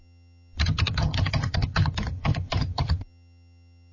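Computer keyboard typing: a rapid run of keystrokes lasting about two and a half seconds, then stopping abruptly.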